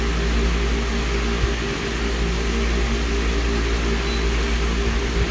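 Office multifunction copier idling with a steady fan and motor hum, a low electrical drone beneath it. A short, faint touch-panel beep sounds about four and a half seconds in as a setting is pressed.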